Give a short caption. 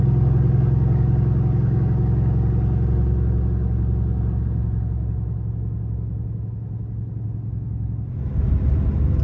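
Semi truck's diesel engine droning steadily at highway cruise.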